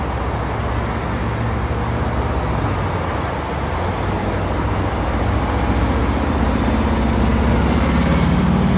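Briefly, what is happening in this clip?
Road traffic noise, with a motor vehicle's engine growing louder.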